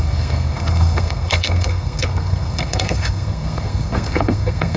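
Small metallic clicks and clinks of a washer, nut and cable lug being handled and fitted onto a deep-cycle battery's terminal stud, in a few quick clusters over a low steady rumble.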